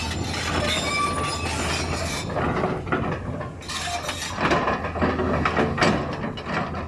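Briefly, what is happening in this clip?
Caterpillar 320D L tracked excavator's diesel engine running steadily under hydraulic load, with repeated clanks, knocks and creaks as its bucket digs at and prises out a tree root.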